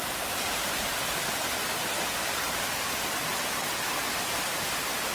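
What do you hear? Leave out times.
Thin waterfall cascade splashing down a mossy rock face into a shallow pool: a steady hiss of falling water with no change throughout.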